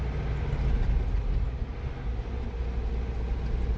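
Engine and road noise of a moving vehicle, heard from inside its open-sided cabin: a steady low drone.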